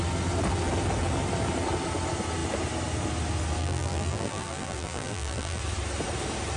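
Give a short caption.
Engine of an open side-by-side off-road vehicle running steadily as it drives, a loud low drone mixed with ride noise.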